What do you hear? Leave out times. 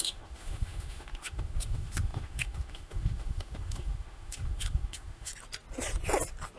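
Close-miked eating sounds: wet chewing and lip smacking, with quick irregular clicks throughout.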